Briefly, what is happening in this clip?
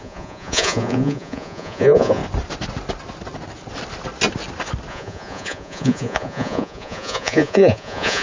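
Short, broken bursts of voices inside a mining tunnel, mixed with scattered sharp knocks and scrapes of digging tools on soft rock.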